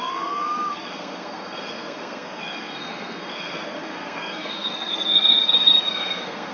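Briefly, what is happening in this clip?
Outdoor ambience with birds calling.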